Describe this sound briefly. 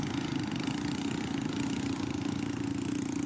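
Heavy construction machinery engine running steadily.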